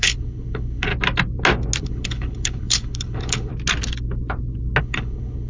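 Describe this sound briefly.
Irregular small clicks and taps of a precision Torx T5 screwdriver working the screws out of a Lenovo Yoga 2 Pro's aluminium bottom panel, over a faint steady low hum.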